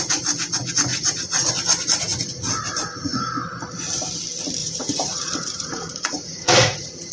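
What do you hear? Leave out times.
A spatula scraping the inside of a kadhai in quick repeated strokes, lifting out a finished ridge gourd and poppy-seed curry.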